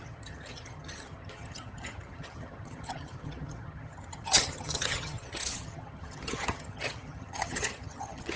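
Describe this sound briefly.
Close-up eating sounds of papaya salad with raw vegetables: chewing and crunching, with sharp wet clicks and crackles.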